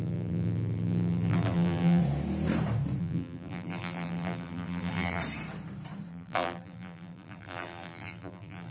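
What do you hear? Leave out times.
Motor scooter engine running near idle.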